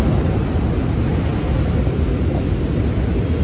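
Steady low rumbling noise of a factory workshop, with no distinct strokes or tones.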